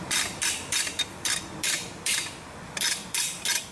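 Hand hammer striking a steel frame patch plate on a Peter Wright anvil: sharp metal-on-metal blows at about three a second, each ringing briefly, as the bend is worked into the plate.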